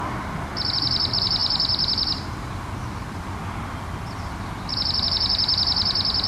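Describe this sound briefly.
Dark-eyed junco singing.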